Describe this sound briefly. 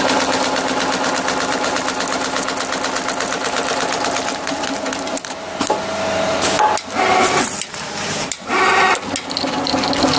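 Richpeace automatic single-head sewing machine stitching through thick padded material, a fast, even needle rhythm. It stops and restarts several times, with sharp clicks in the short pauses.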